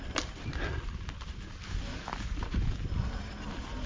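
A homemade e-bike being ridden over a bumpy, overgrown woodland track: a steady low rumble with scattered sharp knocks and rattles as it hits bumps, the loudest about half a second in.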